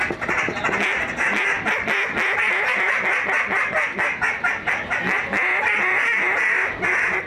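A hand-blown duck call, a fast run of quacking notes blown with straight hot air rather than grunting.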